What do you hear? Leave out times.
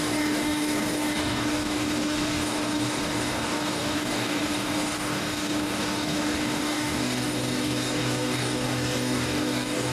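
Laguna SmartShop 1 CNC router running with its vacuum hold-down pumps: a loud, steady hum.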